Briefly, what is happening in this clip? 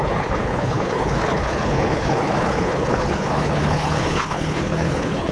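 Motorcycle engine running steadily while riding through busy city traffic.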